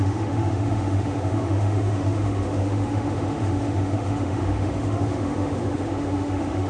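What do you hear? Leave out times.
Pot of braising spare ribs simmering on an electric cooktop, against the cooktop's steady hum.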